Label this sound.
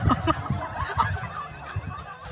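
laughter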